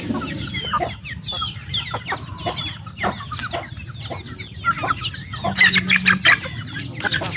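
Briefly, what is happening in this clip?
Domestic chickens and chicks calling while they forage.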